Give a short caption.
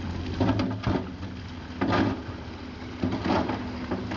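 Large stones tumbling and clattering, with many irregular sharp knocks, over the steady running of a heavy diesel machine's engine.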